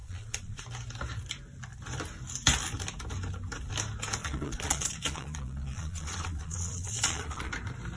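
Tissue paper rustling and crinkling as it is peeled back and unfolded from a planner inside its box, with many small clicks and taps of fingers on the paper and box, and one sharper click about two seconds in.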